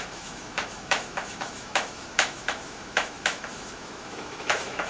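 Chalk tapping against a blackboard as letters are written: a string of short, sharp clicks, irregularly spaced at a few a second, with a brief lull about two-thirds of the way through.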